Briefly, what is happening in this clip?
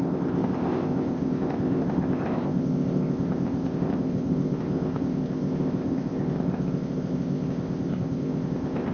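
Steady engine and propeller drone of an aircraft, heard from inside the cabin.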